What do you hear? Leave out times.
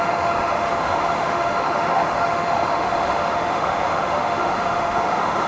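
Large Tesla coil firing.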